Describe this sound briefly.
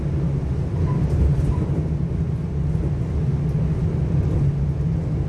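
Trolza-5265.00 Megapolis trolleybus under way, heard from the passenger cabin: a steady low rumble of the moving vehicle.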